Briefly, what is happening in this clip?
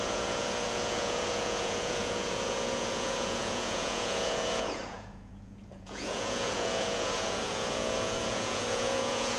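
Electric pressure washer running, its motor and pump humming steadily under the hiss of the water jet spraying a dirt bike's wheel and frame.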